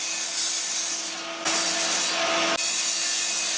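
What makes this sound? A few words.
mitre saw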